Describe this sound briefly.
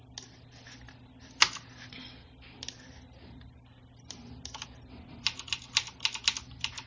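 Computer keyboard keys tapped in short clusters, the Ctrl+R shortcut pressed again and again to repeat a duplicate command.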